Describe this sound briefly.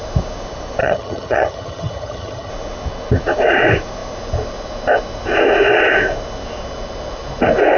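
Blackwing pencil scratching on drawing paper in short strokes.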